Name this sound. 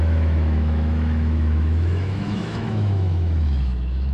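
SUV engine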